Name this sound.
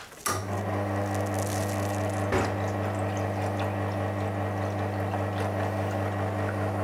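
espresso machine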